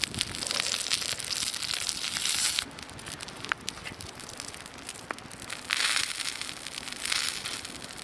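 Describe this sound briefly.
Outdoor cooking sounds: a wood fire crackling and food sizzling, a steady hiss with scattered sharp clicks. The sound changes abruptly several times.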